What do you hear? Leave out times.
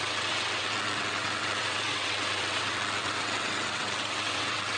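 Briggs & Stratton flathead single-cylinder lawnmower engine running steadily at its governed speed, warmed up.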